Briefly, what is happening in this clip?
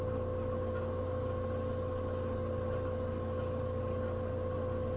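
Steady machine hum with a higher steady tone over it.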